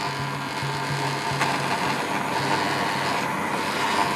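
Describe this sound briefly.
Electric kitchen mixer kneading a yeast dough.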